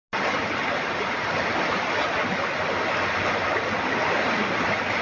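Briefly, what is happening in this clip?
Flooded river rushing in a fast, strong current.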